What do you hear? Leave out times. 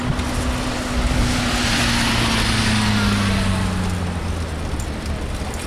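A motorcycle passing on the adjacent road.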